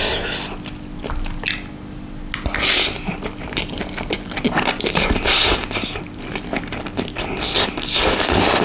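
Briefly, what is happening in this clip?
Close-miked chewing and biting of a mouthful of charred flat noodles with vegetables.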